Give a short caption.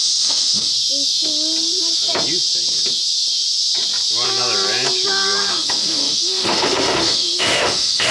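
A steady high-pitched chorus of chirping insects.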